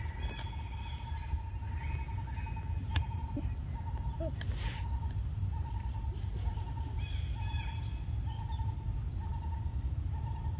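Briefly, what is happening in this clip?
Forest ambience of calling birds.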